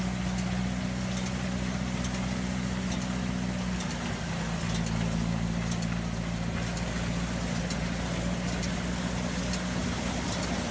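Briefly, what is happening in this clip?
Tractor-driven pick-up lentil thresher running while its pick-up reel gathers windrowed crop, a loud steady machine drone.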